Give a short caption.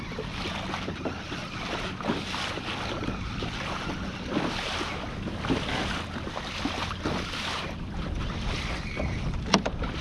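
Wind buffeting the microphone over water sloshing and splashing.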